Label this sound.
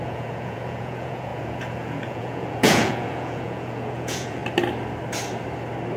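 gunshot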